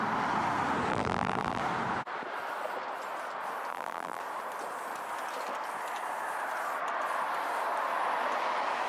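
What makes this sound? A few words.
traffic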